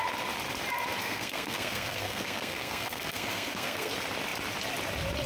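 Steady rain falling onto floodwater, an even hiss of drops on the water's surface. A low rumble joins in near the end.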